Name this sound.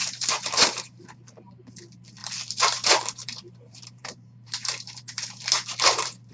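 card pack wrapper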